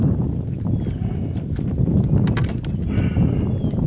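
Wind rumbling steadily on the microphone, with a few light knocks and clicks while a fish is being landed by hand, and a short high-pitched sound about three seconds in.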